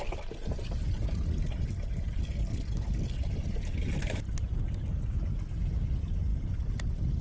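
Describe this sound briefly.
Steady, loud low rumble of wind on the microphone and water noise as a bass boat sits on the lake, with a couple of faint clicks.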